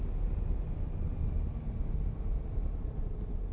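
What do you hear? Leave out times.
A Yamaha Tracer 9 GT motorcycle riding at road speed: a steady low rumble of wind and road noise.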